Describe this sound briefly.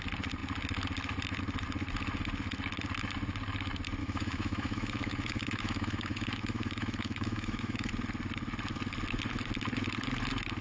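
Motorcycle engine running while the bike rides over a loose gravel and rock track, with tyres crunching and stones crackling under them.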